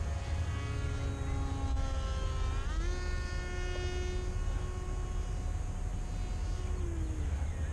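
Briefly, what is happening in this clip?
A 3D-printed radio-controlled model plane's motor and propeller whining overhead as it flies past.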